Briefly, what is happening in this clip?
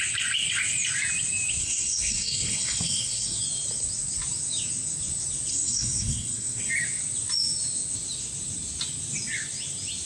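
Birds chirping and calling in scrubland, with many short chirps and falling whistles over a steady high-pitched insect drone. A few soft low thumps come and go.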